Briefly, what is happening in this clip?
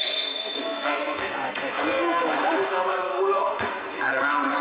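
Basketball game sounds: voices calling out and the ball bouncing on the court.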